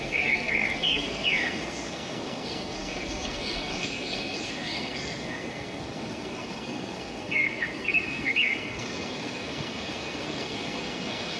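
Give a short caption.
Steady rushing of a broad river.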